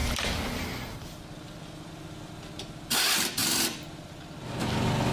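Pneumatic impact wrench fitting a lawnmower blade: two short bursts a little under three and a half seconds in, tightening the blade bolt. About four and a half seconds in, a steady low mechanical hum starts and keeps going.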